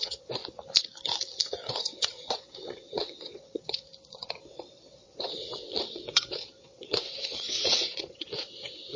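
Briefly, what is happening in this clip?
Close-up crunching and chewing of frozen passionfruit and ice mixed with sesame seeds, in repeated mouthfuls with many sharp clicks, from a metal spoon working in a glass mug.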